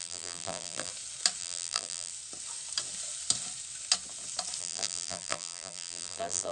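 Rice, onion and garlic frying in oil in an aluminium pot: a steady sizzle while a slotted spoon stirs, knocking against the pot in sharp clicks about every half second. This is the refogado stage, the rice toasting in the oil before water goes in.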